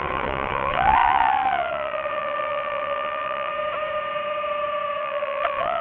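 DJI FPV drone's motors and propellers whining, the pitch rising with a burst of throttle about a second in, then falling back to a steady tone.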